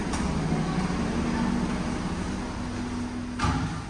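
A steady low mechanical hum with a few held low tones, like building air handling, with a faint click just after the start and a louder knock near the end.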